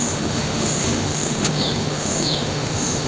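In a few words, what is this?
bird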